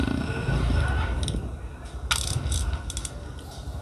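A Korean-made GT-3000 spinning fishing reel being handled and turned in the hands: a low rumble, with a few light clicks about two seconds in.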